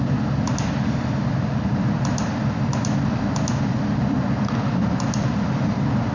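Computer mouse clicking, about eight sharp double clicks at uneven intervals, as the machine simulation is stepped along, over a steady low hum.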